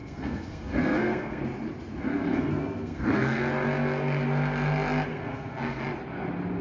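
Monster truck engine revving hard, rising and falling in pitch, with a steady high-revving stretch in the middle.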